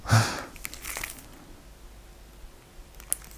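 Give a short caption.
Rummaging in a cardboard box of shrink-wrapped CDs: rustling and crinkling of plastic and cardboard in short bursts.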